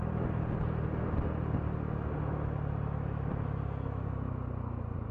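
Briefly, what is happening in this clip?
Motorcycle engine running while riding, its pitch rising and falling with throttle and gear changes, over road and wind noise.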